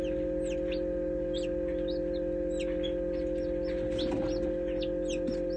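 Newly hatched chicks peeping in an incubator: a stream of quick, high, downward-sliding peeps over a steady hum, with a sharp click about halfway through.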